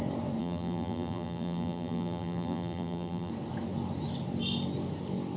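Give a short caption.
Steady low hum of a distant motor or traffic with a steady high-pitched whine above it, and a few short bird chirps scattered through.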